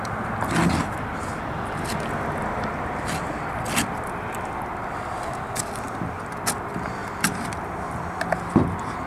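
Boning knife working meat out of a snapping turtle's shell, its blade clicking and tapping sharply against shell and bone about a dozen times at an uneven pace. The loudest knock comes about eight and a half seconds in, over a steady low background noise.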